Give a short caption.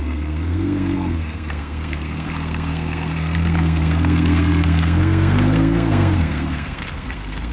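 McLaren 720S twin-turbo V8 supercar pulling away at low speed.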